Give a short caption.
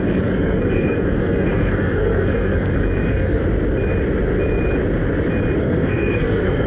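Loud, steady drone of a jump plane's engine and propeller heard from inside the cabin, with wind rushing in through the open door.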